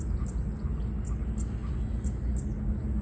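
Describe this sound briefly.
Small birds chirping in short, irregular calls over a steady low rumble, with a thin steady high tone behind them.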